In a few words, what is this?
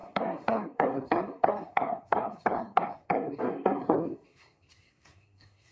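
hammer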